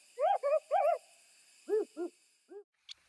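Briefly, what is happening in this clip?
African wood owl hooting.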